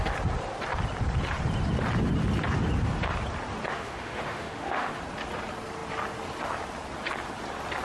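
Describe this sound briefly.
Footsteps of a person walking on a dirt and gravel trail, a steady run of crunching steps.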